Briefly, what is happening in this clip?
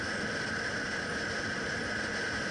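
A motorcycle cruising at a steady speed: wind rush and engine running together without change, with a steady high whistle over it.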